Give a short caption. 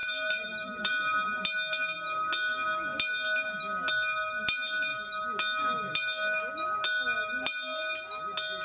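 Single Fratelli Barigozzi church bell tuned to E-flat, swinging in its belfry and rung 'a distesa'.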